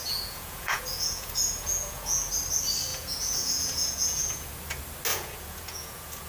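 Two sharp clicks about four seconds apart, the first the louder, from brake hardware being fitted by hand on an Isuzu Panther's rear drum-brake backing plate, over faint steady high chirping.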